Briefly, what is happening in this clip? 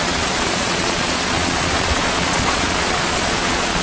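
Steady rain falling, an even hiss of drops that holds level throughout.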